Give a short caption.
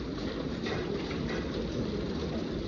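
Heavy hail and rain pelting down: a dense steady roar, with scattered sharp clicks of single hailstones striking nearby.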